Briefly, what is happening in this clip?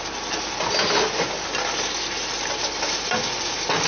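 Asparagus sizzling in a pan of thickening garlic sauce, a steady hiss, with frequent irregular clicks and scrapes of a utensil stirring it to keep it from sticking.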